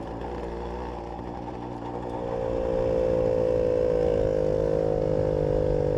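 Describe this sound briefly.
Jawa 555 moped's 50 cc two-stroke single-cylinder engine running under way.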